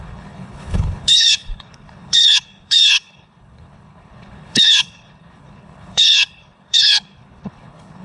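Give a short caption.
Blue jay calling.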